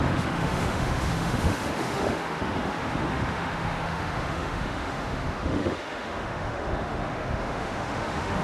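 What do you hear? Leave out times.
Jet engines of an Airbus A320 airliner running at low taxi power: a steady rumble and hiss.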